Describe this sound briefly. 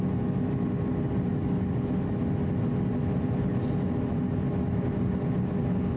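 Airbus A350-900 cabin noise in flight, heard inside the cabin over the wing: a steady rush of airflow and the drone of its Rolls-Royce Trent XWB turbofan engines, with a few steady humming tones.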